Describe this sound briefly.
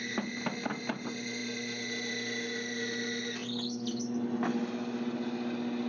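Bandsaw running with a steady hum as its blade cuts through a thick chestnut board along a curved line, with the wood rasping in the cut.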